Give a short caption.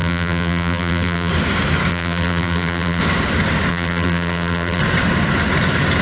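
Kubota DC105X rice combine harvester running as it cuts and threshes rice: a steady engine drone with a higher whine from the machine over it.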